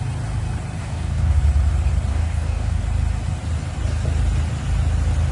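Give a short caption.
Off-road SUV's engine running low and steady as it creeps down a steep dirt trail.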